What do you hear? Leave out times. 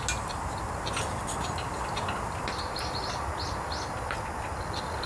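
A few light clinks of utensils against cookware.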